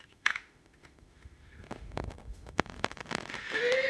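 Clicks and rustling from handling, with one sharp click about half a second in and a denser run of clicks over the second half. Near the end a voice starts a long held note.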